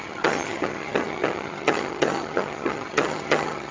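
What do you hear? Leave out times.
Repeated blows from a rubber mallet on a Honda PCX 150's rear wheel, knocking it loose from its shaft in place of a wheel puller.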